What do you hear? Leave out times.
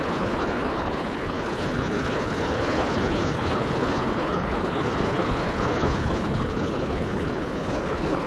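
Steady wash of surf breaking on a sandy beach, with wind noise on the microphone.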